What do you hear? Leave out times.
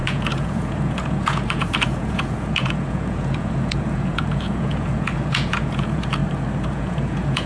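Taidu TKM600 mechanical keyboard with Cherry MX Silver linear switches: keys pressed now and then, giving irregular separate clacks rather than steady typing.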